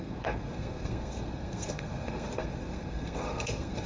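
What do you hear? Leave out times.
Wire stripper/crimping pliers clicking and snipping as they work a thin wire.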